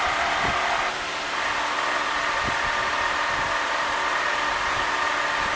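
Excalibur Phantom Force self-moving chess board's motorised magnet carriage under the board whining steadily as it drags a black pawn across the squares. The motor pauses briefly about half a second in and again near the end, with a few low knocks.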